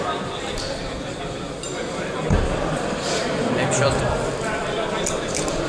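Murmur of a crowd talking in a large hall, with a dull thud about two and a half seconds in and short light clicks near the end as darts strike and are pulled from a bristle dartboard.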